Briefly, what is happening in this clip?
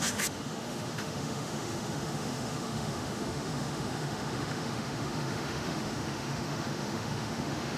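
Steady hiss of outdoor background noise.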